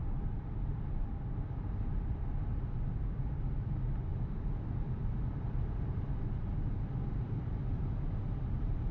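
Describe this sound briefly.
Inside the cabin of a Peugeot 508 Hybrid accelerating hard from a standstill on electric power alone, with the petrol engine off.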